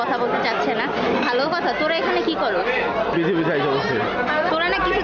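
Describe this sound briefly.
Chatter of many people talking at once, overlapping voices with no pause.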